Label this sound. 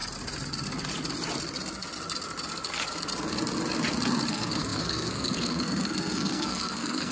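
model steam locomotive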